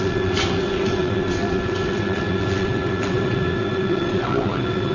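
Stepper motors of a CNC hot-wire foam cutter whining steadily as the machine drives the heated wire through polystyrene. The whine changes briefly about four and a half seconds in, as the motion changes.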